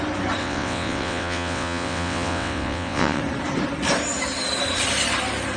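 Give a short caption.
Automatic brick-packing and strapping machine running.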